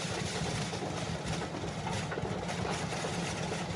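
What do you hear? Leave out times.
Fireworks burning inside a Candy washing machine's drum: a continuous crackling hiss with a steady low rumble under it, broken by sharper bangs.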